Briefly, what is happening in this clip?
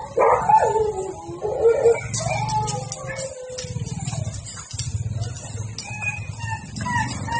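Husky howling, yelping and whining again and again while being mated.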